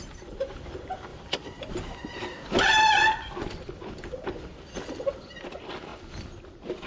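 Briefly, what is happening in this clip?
Bicycle rattling and knocking over a rough dirt track.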